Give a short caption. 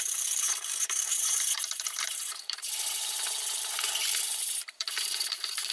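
Wooden box being hand-sanded with a sanding block for a finishing sanding: scratchy back-and-forth rubbing strokes in runs, with short pauses and a few sharp knocks as the box and block are handled.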